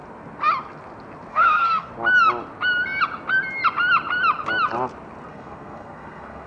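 Geese honking: one call about half a second in, then a quick run of repeated honks for about three seconds that stops sharply, leaving only low background hiss.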